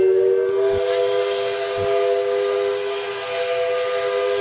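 Steam locomotive whistle blowing one long, steady blast of several notes sounding together, with a hiss of steam behind it.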